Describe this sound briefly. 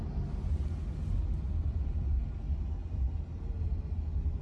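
Steady low rumble of road noise inside the cabin of a moving Chevrolet Bolt electric car, with no engine sound.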